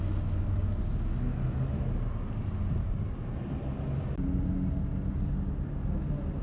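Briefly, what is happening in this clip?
Diesel engines of city buses idling, with passing road traffic: a steady low rumble with a wavering engine hum.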